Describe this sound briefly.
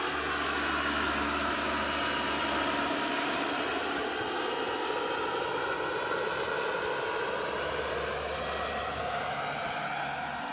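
Radio-controlled Chinook model helicopter running on a Jakadofsky 5000 turbine, its tandem rotors turning: a steady turbine whine and rotor hum.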